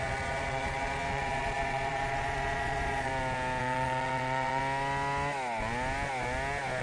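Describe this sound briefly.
Stihl 070 two-stroke chainsaw running at high revs under load, ripping lengthwise along a log. The engine note holds steady and wavers down and back up several times as the load on the chain changes.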